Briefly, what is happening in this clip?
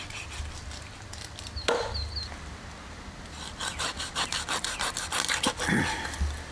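Cleaver chopping tuna into chunks on a wooden log block.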